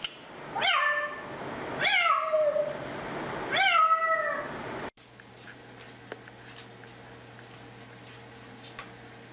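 African grey parrot meowing like a cat, three falling calls about a second apart. Then an abrupt cut to a quiet, steady low hum with a few faint taps.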